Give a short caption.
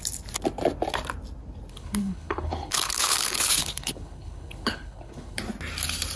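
Rustling and crinkling of a ribbon, paper and a cardboard gift box as the box is untied and opened, in three bouts.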